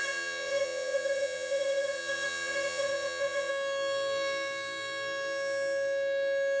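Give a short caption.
Federal Sign & Signal Thunderbolt 1000 siren sounding its alert signal, one steady tone.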